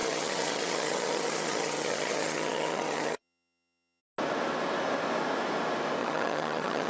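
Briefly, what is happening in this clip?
Steady, loud machinery drone with a hiss and an even hum, echoing in a road tunnel.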